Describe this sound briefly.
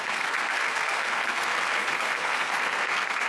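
An audience applauding: many hands clapping in a steady patter.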